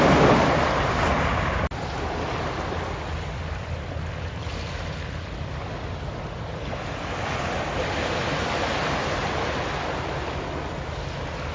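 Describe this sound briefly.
Sea waves washing onto a beach.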